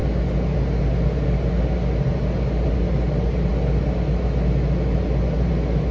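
Steady low background rumble with a faint hum, unchanging throughout.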